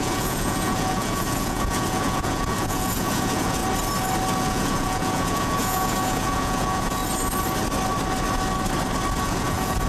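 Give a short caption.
Canadian Pacific diesel freight locomotive running at speed alongside, its engine drone and rolling wheel noise mixed with the road and wind noise of the vehicle pacing it, steady throughout with a faint constant whine.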